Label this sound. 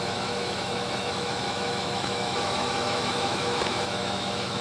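knife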